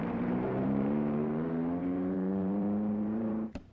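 Car engine accelerating, its pitch rising steadily, then cut off abruptly with a click near the end.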